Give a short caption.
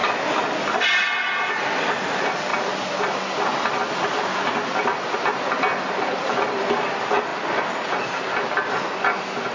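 Steel coil line running: a hydraulic uncoiler turning a galvanized steel coil and paying the strip off into a roll-forming machine.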